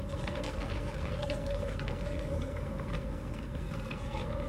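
Train rolling past: a steady rumble with a constant tone, and irregular clicks and rattles from the wheels and cars.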